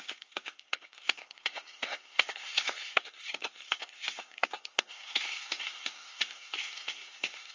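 A pointed wooden digging stick jabbed again and again into hard, dry soil: sharp, irregular strikes, several a second, with dirt being broken loose.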